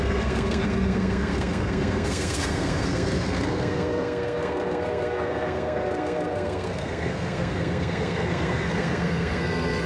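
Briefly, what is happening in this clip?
Amtrak passenger train passing close at speed.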